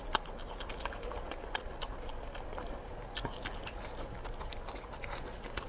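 A person chewing and biting into soft, wet perilla-leaf kimchi wrapped around rice: wet mouth smacks and clicks, the two sharpest about half a second and one and a half seconds in.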